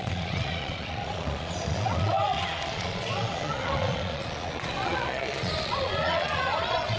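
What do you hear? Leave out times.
Basketball being dribbled on a hardwood gym floor, with sneakers squeaking and players and spectators calling out throughout, all echoing in a large gym.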